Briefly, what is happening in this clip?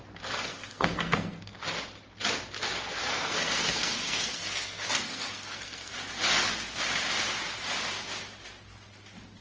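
Metal toilet-seat hinge fittings clinking against a ceramic toilet.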